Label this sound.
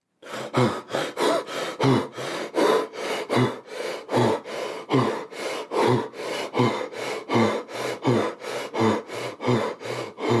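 breathing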